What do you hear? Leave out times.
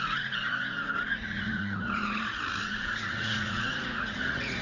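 Chevrolet Omega Suprema station wagon with a naturally aspirated four-cylinder engine drifting: the engine revs up and falls back again and again while the rear tyres squeal without a break.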